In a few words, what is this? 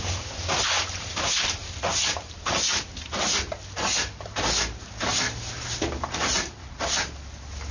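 broom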